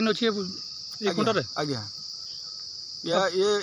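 A steady, high-pitched insect chorus runs without a break beneath a man's speech.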